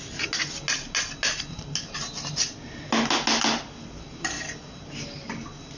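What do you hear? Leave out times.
Plastic caramel-yogurt cups clicking and scraping against a plastic tub as the yogurt is emptied out of them: irregular sharp clicks in scattered clusters through the whole stretch.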